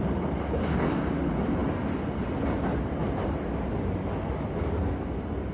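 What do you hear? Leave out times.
Hankyu electric train running through an underground tunnel, heard from inside the front car: a steady deep rumble of wheels on rail.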